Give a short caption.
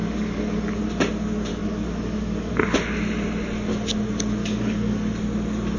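Encon Casanova ceiling fan running at speed: a steady low motor hum, with a few faint clicks along the way.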